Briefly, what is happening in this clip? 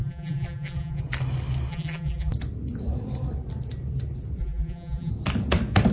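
Food-preparation handling sounds: many small clicks, light crunches and rustles as food and utensils are worked by hand.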